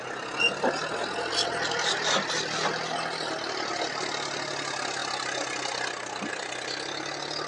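John Deere 5050 D tractor's diesel engine running steadily under heavy load as it pulls an overloaded sand trolley up a climb, with a few knocks in the first few seconds.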